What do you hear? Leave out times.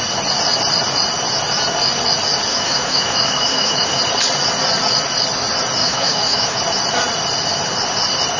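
Background chorus of singing insects: a high, rapidly pulsing chirr that keeps on without a break, with a fainter thin steady trill from another insect that comes and goes.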